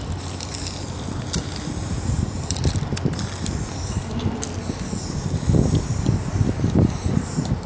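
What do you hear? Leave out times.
Aerosol spray-paint can hissing in a string of strokes with short breaks between them as letters are painted on a concrete wall, among scattered clicks and knocks.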